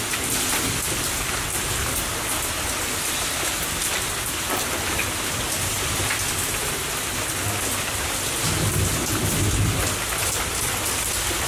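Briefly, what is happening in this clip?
Steady rain falling and pattering on garden leaves, with many individual drop ticks.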